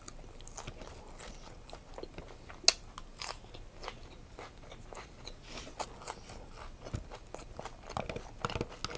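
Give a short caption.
Chewing mouthfuls of Cobb salad, with scattered sharp clicks of a fork against the clear plastic salad container.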